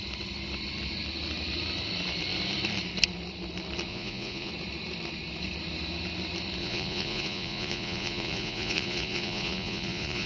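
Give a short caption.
Motorcycle engine running on the move, its note rising and falling with the throttle, over steady wind hiss.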